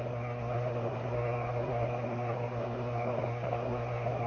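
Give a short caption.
Steady low mechanical hum with a faint even background noise, unchanging throughout.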